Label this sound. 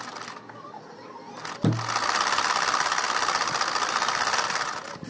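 sewing machine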